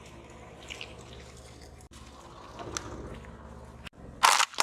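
Objects being crushed under a slowly rolling car tyre on asphalt: soft crunching under a low steady hum, then, near the end, a loud sharp cracking as a glass liquid-foundation bottle is run over.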